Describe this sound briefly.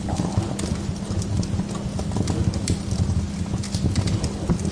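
Wood fire burning down to glowing embers, with frequent irregular crackles and sharp pops over a soft low rumble.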